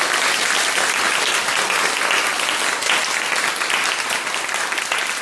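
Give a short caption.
Audience applauding.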